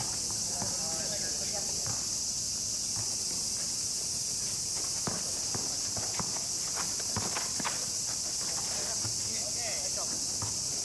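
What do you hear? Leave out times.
A loud, steady, high-pitched chorus of cicadas. Underneath it, a basketball bounces on asphalt now and then, with the players' faint voices.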